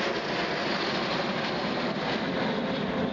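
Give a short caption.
Jet engines of a seven-ship formation of Aero L-39 Albatros trainers passing close overhead.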